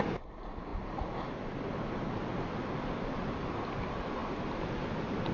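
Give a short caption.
Sea surf washing steadily.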